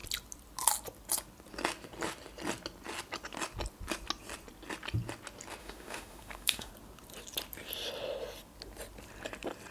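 Close-miked chewing of fresh cucumber and boiled khinkali dumpling: many short, crisp crunches and wet mouth clicks.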